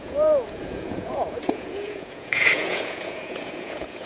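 Outdoor murmur with a few brief, faint voices calling out from people on the slope, and a short hiss about two and a half seconds in.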